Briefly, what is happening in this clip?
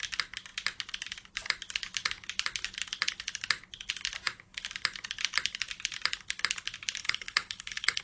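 Continuous fast typing on a Haven TKL mechanical keyboard with Cherry switches (black housings, teal stems), an aluminium plate, a foam-filled case and GMK Lavender keycaps. It is a dense stream of crisp keystrokes, broken by a few short pauses.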